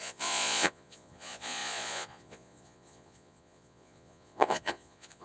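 Pine slats being worked on a wooden frame: two short, steady bursts of noise about a second apart, then a handful of sharp wooden knocks near the end as boards are set down.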